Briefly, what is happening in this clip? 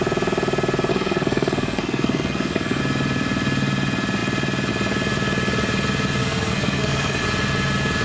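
Helicopter engine and rotor heard from inside the cabin in flight.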